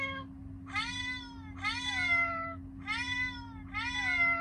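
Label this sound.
cat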